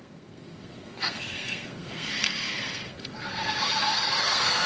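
Machinery of a robotic assembly cell running: short whirring movements at first, then, from about three and a half seconds in, a steady, louder mechanical hum and hiss.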